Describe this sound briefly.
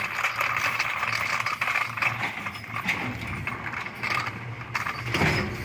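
Automated side-loading garbage truck running.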